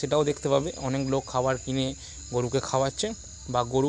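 A man talking nearby in short phrases, with a steady thin high-pitched whine in the background.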